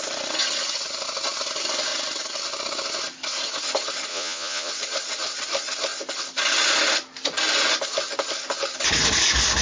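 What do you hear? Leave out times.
Hand wet-sanding a steel sword blade with an abrasive block, in rapid back-and-forth scraping strokes.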